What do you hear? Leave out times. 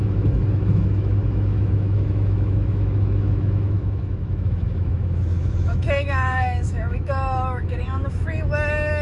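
Steady low drone of road and engine noise inside a car cruising at freeway speed.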